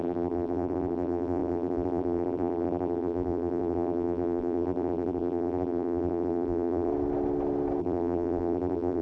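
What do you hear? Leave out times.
Honda CG Start 160's single-cylinder four-stroke engine running at a steady high speed at highway cruising pace, with its air filter removed, under a rush of wind noise. The engine note holds constant throughout.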